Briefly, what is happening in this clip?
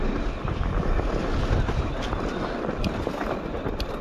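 Electric mountain bike climbing over loose stone: tyres crunching and crackling on rocks and the bike rattling, with many scattered sharp clicks.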